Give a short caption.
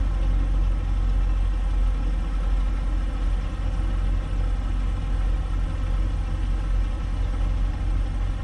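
Semi-truck's diesel engine running steadily at low revs, heard from inside the cab as an even, deep drone.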